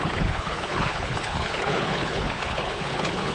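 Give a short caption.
Steady crunching hiss of many gravel-bike tyres rolling over a gravel road as a large pack of riders passes close by, with a few clicks and knocks.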